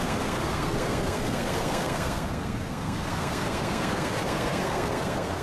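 Ocean surf: a steady wash of breaking waves that begins to fade out near the end.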